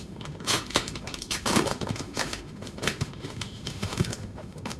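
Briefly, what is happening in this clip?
Packaging being crinkled and torn open by hand.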